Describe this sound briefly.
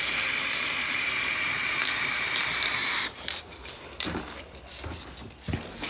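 Aerosol spray-paint can hissing in long continuous bursts as paint is laid on a wall.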